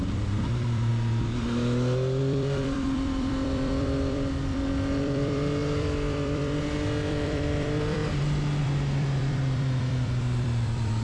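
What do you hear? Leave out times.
Stock exhaust of a 2022 Yamaha XSR900's 890 cc inline three-cylinder engine riding along, heard from the rider's helmet. Its pitch rises and falls with the throttle.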